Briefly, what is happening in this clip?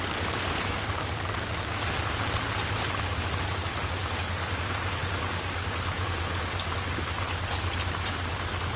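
Steady heavy rain falling on a boat.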